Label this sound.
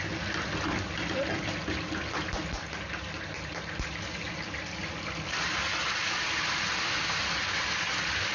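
frying fish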